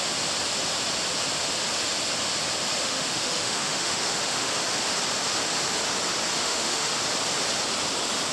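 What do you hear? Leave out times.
Water pouring over the concrete spillway of a steel slit sabo dam and crashing into the river pool below.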